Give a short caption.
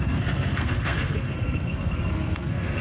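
Steady roadside background noise.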